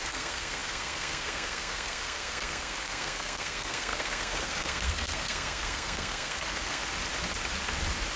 Letschin, Bahnhof, station, waiting for the train, listening to the rain
(Sony PCM D50, DPA4060)